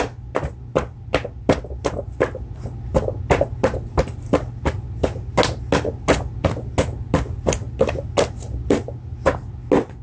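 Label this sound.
tapping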